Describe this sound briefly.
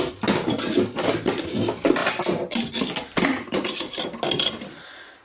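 Hammer blows struck in quick runs of several at a time.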